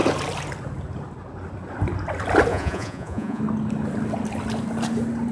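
A big hooked carp thrashing and splashing at the water's surface close to the bank as it is played toward the net, with splashes at the start and again a little under halfway through.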